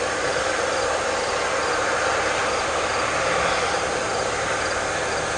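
Steady drone of a farm tractor's engine pulling a grain cart across a field, heard from a distance, with faint insect chirping.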